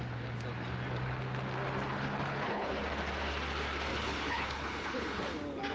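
Sports cars driving past. A steady engine note swells to its loudest about halfway through, then drops to a deeper engine tone.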